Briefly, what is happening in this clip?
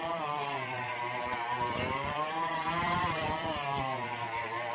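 Motorcycle engines running hard as they circle the inside of a wooden wall-of-death drum.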